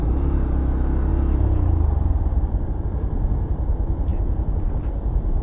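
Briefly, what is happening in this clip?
Motorcycle engine running under way with a steady rush of wind noise.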